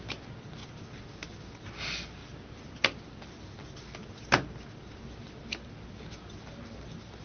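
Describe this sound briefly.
Topps Heritage baseball cards being handled and flipped through by hand.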